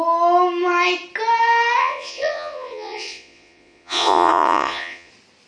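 A child's voice singing long, wordless held notes that slide in pitch, then a short, loud, breathy exclamation about four seconds in.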